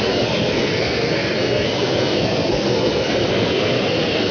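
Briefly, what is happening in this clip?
Small creek waterfall rushing: a steady, even wash of falling water.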